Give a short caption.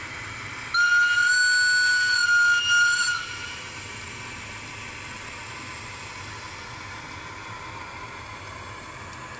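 A ZIMO DCC sound decoder in an N-scale model of the Rhaetian Railway Ge4/4 II electric locomotive, playing through the model's tiny speaker: a steady hum and hiss of the running sound.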